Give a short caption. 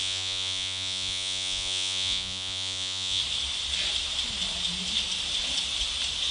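Lawn sprinkler on a garden hose spraying a fine mist of water in a steady hiss that swells and fades now and then.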